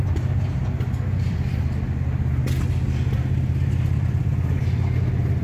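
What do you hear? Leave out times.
Old stationary gas engines running, a steady low rumble with a fast, even chug.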